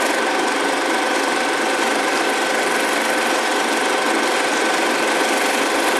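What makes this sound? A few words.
machine whirring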